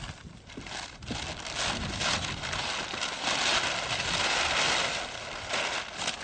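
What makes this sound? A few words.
packing paper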